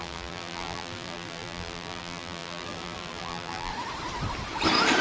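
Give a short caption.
Traxxas Stampede 2WD electric RC truck with a brushless motor driving over loose gravel and dry leaves in bursts of throttle, its tires crunching and spinning through the stones.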